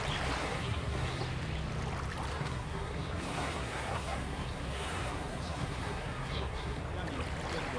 杉福漁港, Liuqiu Township - Small beach
Small beach, Sound of the waves, Diving Exercises
Zoom H2n MS+XY
1 November 2014, 11:43